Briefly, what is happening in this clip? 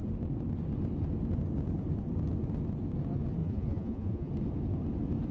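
Jet airliner on its takeoff roll, heard from inside the passenger cabin: engines and wheels on the runway make a steady, heavy low rumble.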